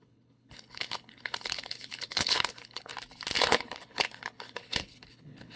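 Plastic wrapper of a trading card pack crinkling and tearing as it is ripped open by hand: a dense crackle starting about a second in, loudest twice near the middle.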